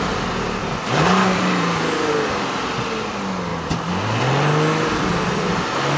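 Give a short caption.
Audi Q7 55 TFSI e's 3.0-litre turbocharged V6 petrol engine revved repeatedly while parked, heard from behind at exhaust height: a series of throttle blips, each rising, held briefly at high revs and dropping back to idle.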